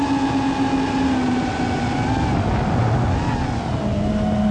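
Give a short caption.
Home-built five-inch FPV racing drone's motors and propellers whining, heard from the on-board camera over wind rush.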